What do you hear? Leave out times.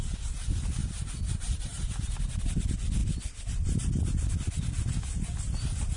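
Rapid, repeated rubbing strokes on a leather saddle as it is wiped and oiled by hand.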